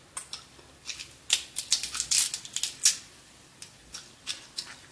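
Cooked blue crab body being pulled apart by hand: a quick run of small crackles and clicks of breaking shell and cartilage, thinning to a few scattered clicks later.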